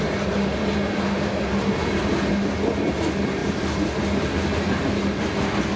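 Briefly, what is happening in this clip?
Loaded covered hopper cars of a freight train rolling past: a steady rumble of steel wheels on rail with a continuous low hum.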